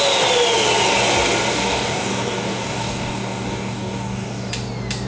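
Small electric air blower running hard, then its pitch falling steadily from about half a second in as it switches itself off on reaching pressure and winds down, over a steady low hum. Two sharp clicks near the end.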